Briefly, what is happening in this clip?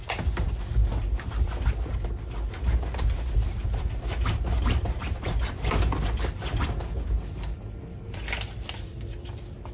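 Paper powder packet rustling and crinkling as it is handled and shaken, with irregular sharp taps and low knocks against a wooden table.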